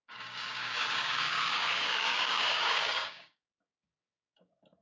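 Lionel 1120 Scout toy locomotive running along the track, its freshly rebuilt motor and gears making a loud grinding noise over a steady low hum. It builds up over about half a second and cuts off suddenly about three seconds later.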